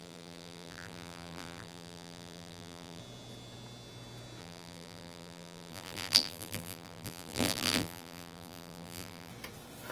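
Steady low room hum. Then, from about two-thirds of the way through, a few sharp rustles and scrapes of a large cardboard shipping box being handled and its flaps pulled open.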